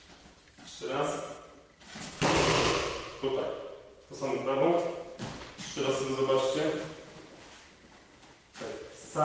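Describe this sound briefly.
A roundhouse kick landing on a handheld kick shield.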